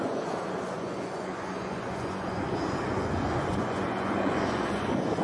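Boeing B-52H Stratofortress's eight TF33 turbofan engines in a steady, dense jet roar as the bomber flies overhead, the sound swelling slightly as it closes in.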